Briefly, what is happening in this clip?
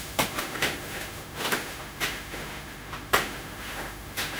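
Rain suit rustling as it is folded by hand, in irregular bursts with a few short clicks.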